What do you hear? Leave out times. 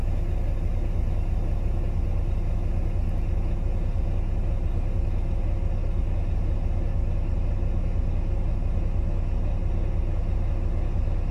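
Volvo B9TL double-decker bus heard from on board, its diesel engine droning steadily in slow traffic.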